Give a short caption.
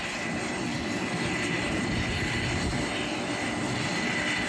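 Sikorsky S-70 Black Hawk helicopter starting up, rotors not yet turning: a steady high turbine whine over a constant rushing noise.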